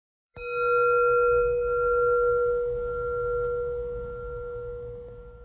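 A single struck bell, ringing with a clear tone and a few higher overtones, slowly fading away over about five seconds.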